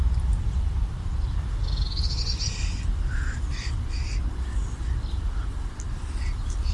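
Birds calling in the trees: a brief trill about one and a half seconds in, then a string of short harsh calls, over a steady low rumble.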